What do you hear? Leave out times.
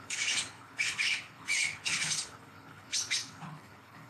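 Juvenile brown-throated sunbird (wiceh trotol) giving sharp, high twittering calls in quick irregular bursts.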